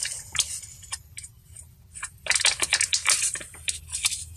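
Small plastic bags crinkling and rustling as hands handle them: scattered crackles and light clicks, busiest from about halfway through.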